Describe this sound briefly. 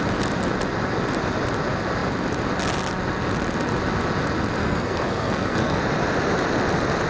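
Airflow rushing over the plane-mounted 808 #16 keychain camera's microphone, mixed with the flying wing's motor and propeller, a steady noisy rush in flight.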